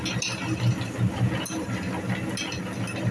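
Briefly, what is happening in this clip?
Motor-driven meat grinder running with a steady hum while its auger crunches the food through the cutting plate, with irregular clicks and rattles.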